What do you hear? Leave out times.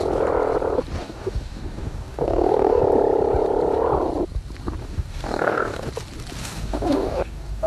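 Platypuses in a nesting burrow, close to the microphone, making rasping noises while the young suckle from their mother. There are four bursts.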